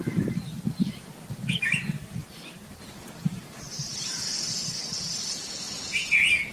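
Red-vented bulbul calling: a short cluster of notes about two seconds in, then a louder, brief phrase near the end. A steady high hiss runs for a couple of seconds just before that last phrase.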